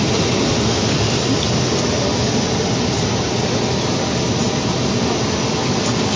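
CAF Urbos 3 tram running, heard from inside its passenger cabin: a steady, even rumble of running noise.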